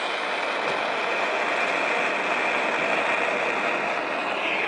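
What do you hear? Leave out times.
Gas-heated soldering iron hissing steadily while tin solder is run along a zinc seam. A faint tone in the hiss drifts up and down as the iron is moved.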